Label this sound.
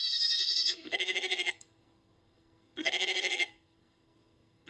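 goat bleat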